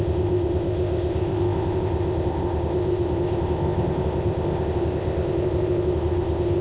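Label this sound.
airplane engine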